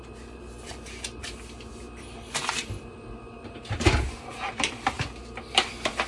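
Plastic vacuum-seal bag crinkling as it is handled and set down on a counter, with scattered clicks and knocks; the loudest is a thump about three and a half seconds in, as a hand goes to the vacuum sealer.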